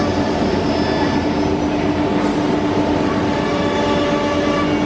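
Holztek CNC nesting router running, its spindle cutting a wooden panel: a steady machine noise with a steady whine, unchanged throughout.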